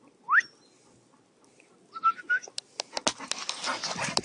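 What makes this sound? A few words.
dog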